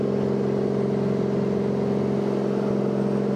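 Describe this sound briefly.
1948 Ryan Navion's single piston engine and propeller running steadily in flight, heard from inside the cabin.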